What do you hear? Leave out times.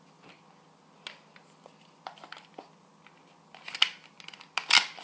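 Hard plastic clicks and rattles from handling a Nerf Sharpfire blaster while the long barrel extension is fitted. A few scattered clicks.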